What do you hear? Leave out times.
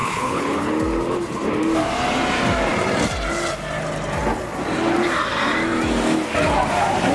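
Mercedes-Benz SL500 R129's M119 V8 driven hard.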